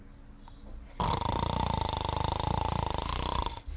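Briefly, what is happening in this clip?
A man snoring.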